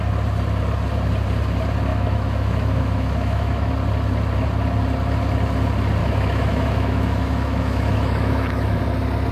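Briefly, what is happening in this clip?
Solis Yanmar 50 hp tractor's diesel engine running steadily under load while working a PTO-driven cutter through sugarcane trash.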